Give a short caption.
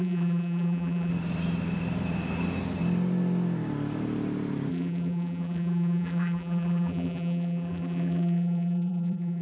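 Lamborghini Aventador's V12 engine running at low revs while the car rolls slowly.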